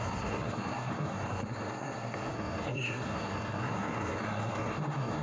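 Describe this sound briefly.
Farm tractor's diesel engine running steadily under load while towing a tracked armoured vehicle on a cable.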